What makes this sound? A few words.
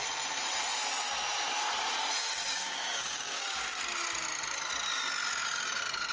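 miter saw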